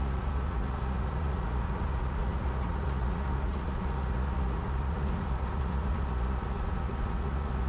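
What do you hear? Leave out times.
A 1948 GMC Silversides bus under way, heard from the cab: its Detroit Diesel 6-71 two-stroke diesel running steadily under road noise.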